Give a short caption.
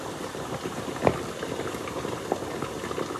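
Dry herbs, flowers and rosehips rustling as pinches are dropped into a glass teapot, with light clinks.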